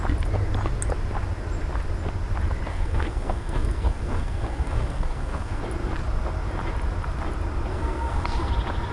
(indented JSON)
{
  "title": "Ziegelwiese Park, Halle (Saale), Germania - WLD2020, World Listening Day 2020, in Halle, double path synchronized recording: A",
  "date": "2020-07-18 19:48:00",
  "description": "WLD2020, World Listening Day 2020, in Halle, double path synchronized recording: A\nIn Halle Ziegelwiese Park, Saturday, July 18, 2020, starting at 7:48 p.m., ending at 8:27 p.m., recording duration 39’18”\nHalle two synchronized recordings, starting and arriving same places with two different paths.\nThis is file and path A:\nA- Giuseppe, Tascam DR100-MKIII, Soundman OKMII Binaural mics, Geotrack file:\nB – Ermanno, Zoom H2N, Roland CS-10M binaural mics, Geotrack file:",
  "latitude": "51.49",
  "longitude": "11.95",
  "altitude": "77",
  "timezone": "Europe/Berlin"
}